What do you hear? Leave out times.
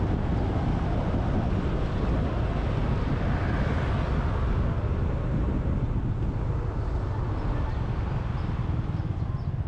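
Motor scooter riding along a road: its engine running under steady wind rumble on the rider-mounted camera's microphone, with road and traffic noise.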